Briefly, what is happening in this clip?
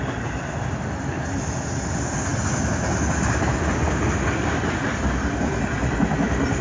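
Freight cars of a CN freight train rolling past close by: a steady rumble of steel wheels on rail with some clickety-clack over the rail joints.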